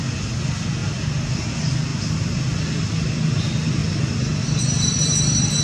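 Steady low rumble of background noise, with a few thin high steady tones joining about four and a half seconds in.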